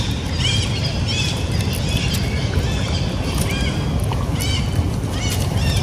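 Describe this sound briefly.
High chirping calls, short rise-and-fall notes in quick runs of two to four, repeating throughout, over a low steady rumble.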